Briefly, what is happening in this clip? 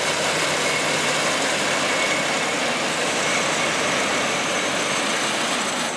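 Tractor engines running under load while tractor-mounted corn pickers harvest standing dry corn: a steady mechanical din of engine and picker.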